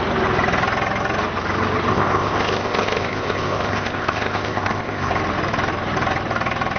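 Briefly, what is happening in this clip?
Farm tractor's diesel engine running steadily as the tractor drives along, heard from on board close to the engine.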